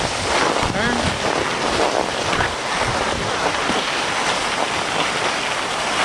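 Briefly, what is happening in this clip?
Skis sliding over packed snow, with wind rushing across the microphone while skiing downhill.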